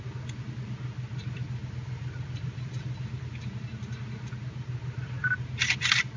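Car engine idling steadily, a low hum heard from inside the cabin, with a few sharp clicks near the end.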